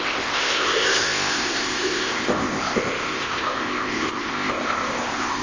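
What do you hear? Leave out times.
Street traffic noise.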